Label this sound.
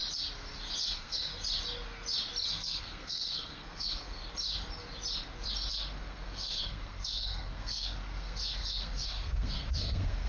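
chirping animal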